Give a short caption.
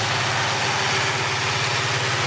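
Zetor tractor's diesel engine running steadily under load while pulling a plough through stubble.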